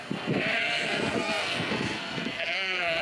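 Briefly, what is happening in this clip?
A large flock of sheep bleating, many calls overlapping with no break, some of them quavering.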